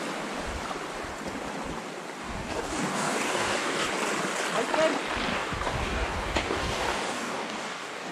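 Sea surf washing on a shingle shore, with wind buffeting the microphone. Faint voices can be heard in the background.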